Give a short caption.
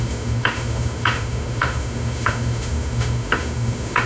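Chef's knife dicing vegetables into small cubes on a wooden cutting board.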